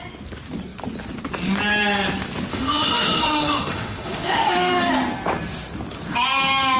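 Sheep in a flock bleating: about five separate wavering calls, each a second or less long and at slightly different pitches, from several animals.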